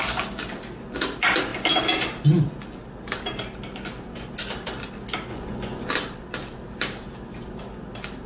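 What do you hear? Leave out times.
Eating blue crab cooked in coconut milk: irregular cracks and clicks of crab shell being broken open and picked at, with a few longer wet, noisy stretches and the odd clink of dishes or cutlery.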